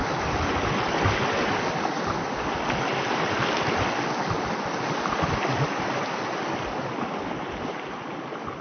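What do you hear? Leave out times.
Small mountain creek rushing over rocks.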